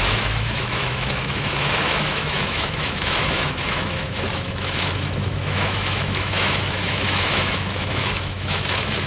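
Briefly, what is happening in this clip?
Heavy rain beating on a moving car's roof and windscreen, heard from inside the cabin, with a low engine hum beneath.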